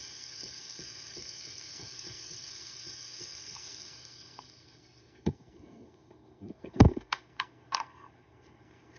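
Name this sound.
electric motor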